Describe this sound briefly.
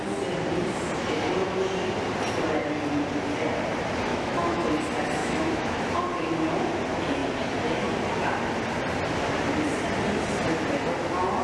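Montreal metro MR-73 rubber-tyred train pulling into the station and slowing along the platform, its motors giving a whine that shifts in pitch over the running noise.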